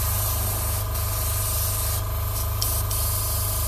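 Gravity-feed airbrush hissing steadily as air is fed through it, cutting out briefly a few times as the trigger is let off, over a low pulsing hum.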